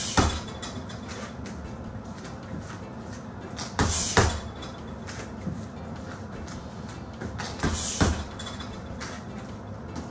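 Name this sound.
punching bag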